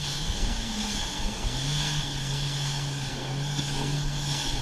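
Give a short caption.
Jet ski engine running at speed with wind and water rushing past.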